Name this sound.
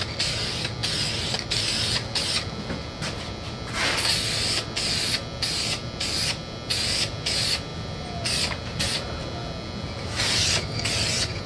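spray can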